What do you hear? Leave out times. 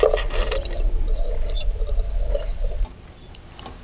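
Small found objects of a micro orchestra being scraped and rattled, a dense run of scratchy clicks and rattles over a steady low hum.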